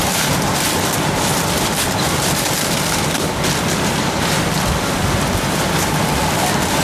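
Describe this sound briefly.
Clear plastic bag crinkling and rustling in short irregular crackles as a folded white polypropylene coverall is slid into it and the package is handled, over a steady low hum.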